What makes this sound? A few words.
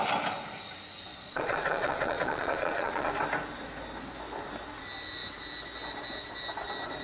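insects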